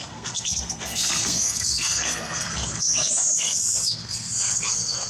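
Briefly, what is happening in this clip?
Macaques screaming.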